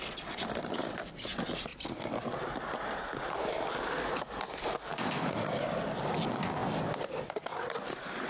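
Skateboard wheels rolling on concrete, with several sharp clacks of the board popping, landing and knocking on concrete.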